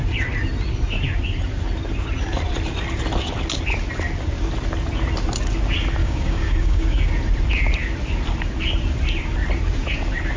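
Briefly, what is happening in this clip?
Small birds chirping intermittently in the background.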